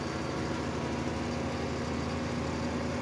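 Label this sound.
tractor engine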